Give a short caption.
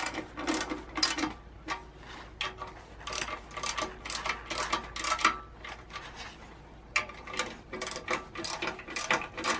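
Metal clicking and tapping from a small socket driver tightening the nuts on a switch panel.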